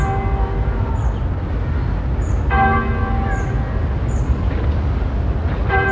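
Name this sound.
church bell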